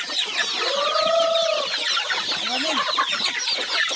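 A flock of free-range chickens clucking and chirping in a dense, overlapping chatter as they crowd in to feed, with one longer call that rises and falls about a second in.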